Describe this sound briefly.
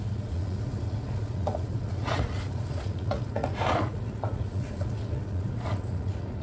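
Cooking utensils clinking and knocking against a pot while a bean stew is prepared: scattered sharp knocks over a steady low hum.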